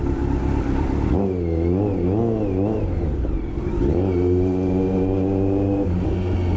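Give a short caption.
Kawasaki Z900's inline-four engine revving as the bike is ridden, its pitch rising and falling again and again with the throttle over a steady low rumble.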